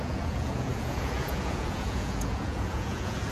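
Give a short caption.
Steady road traffic noise: the rumble of cars passing on a busy street.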